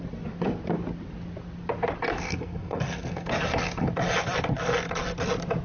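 Torx screwdriver backing out the T30 screws of a Tesla Model S door handle: irregular clicking and scraping of the tool, coming thicker after about two seconds, with heavy breathing close to the microphone.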